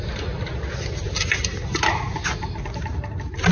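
Air filter housing's black end cap being handled and shaken out: a few light clicks and taps, then one louder knock near the end, over a steady low hum.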